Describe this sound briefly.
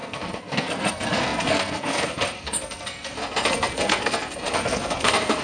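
Forklift truck running while its Evans & Reid steel snow plough blade pushes and scrapes through snow, with a busy clatter of knocks and rattles.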